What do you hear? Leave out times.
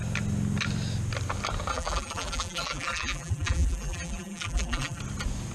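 Handling noise of a dial hanging fish scale.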